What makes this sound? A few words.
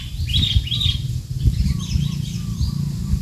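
bird chick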